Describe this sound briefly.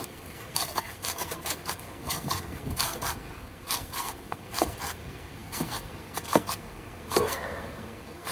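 A spin-on oil filter being turned by hand and snugged onto its engine mount: irregular small clicks, rubs and scrapes of fingers and the metal can against the fittings.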